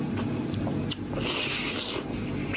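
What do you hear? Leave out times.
Close-miked eating sounds: a person pulls apart spicy braised head meat by hand, bites and sucks meat off a bone, and chews, with many small wet clicks and scrapes.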